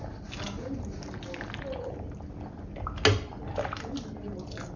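Metal ladle scooping pepper-soup broth in a glass pot, with liquid dripping and small clinks, and one sharper clink about three seconds in.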